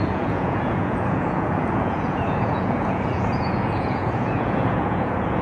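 Steady outdoor background noise with faint bird chirps high above it.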